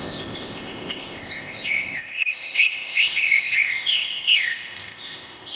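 A noisy sound fading out, then a bird chirping in a quick run of short, high, rising-and-falling notes, about three a second, pausing and starting again near the end.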